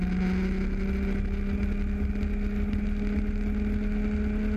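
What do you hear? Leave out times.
Rotax Junior kart's 125 cc two-stroke single-cylinder engine heard onboard at race pace.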